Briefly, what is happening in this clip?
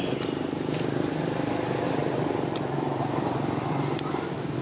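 Outdoor ambience.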